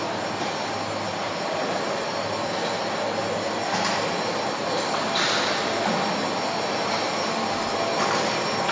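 Rail-guided factory transfer carriage carrying a car body along floor tracks, running steadily with a high whine and a few sharp clicks and squeals.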